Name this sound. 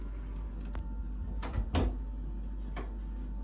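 CD tray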